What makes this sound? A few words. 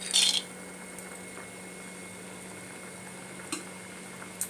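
frying peanuts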